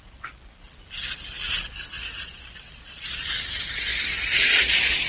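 Dry rustling and scraping from a person moving about on pine-needle ground and handling a bag. A short click comes under half a second in, and the rustle swells in the second half, loudest about four and a half seconds in.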